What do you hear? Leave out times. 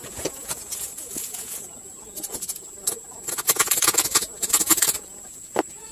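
Two short bursts of rapid clattering and rattling as wooden poles and metal pipes of a hut frame are handled.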